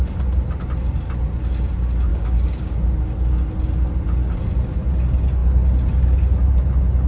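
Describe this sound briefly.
Shuttle bus engine and road noise heard from inside the cabin.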